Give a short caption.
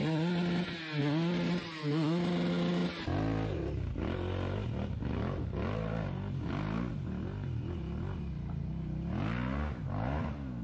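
Dirt bike engine revving.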